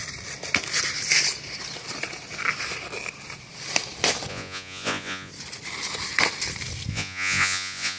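Tomatillo leaves and papery husks rustling and crinkling as the fruit is picked by hand, with sharp snaps as tomatillos are pulled off their stems, the loudest about half a second in and again about two-thirds of the way through.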